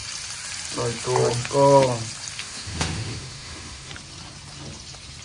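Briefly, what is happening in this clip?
Sliced petai beans, tomato, chili and shallots sizzling steadily in oil in an aluminium wok over a gas flame.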